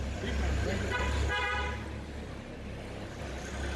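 A vehicle horn honking twice in quick succession, about a second in, two short steady-pitched blasts over a low rumble.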